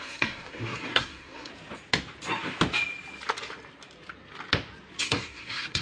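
Hammer striking a plastered masonry wall to break it apart: about eight sharp blows at an irregular pace, a few with a short metallic ring, and a pause of about a second near the middle.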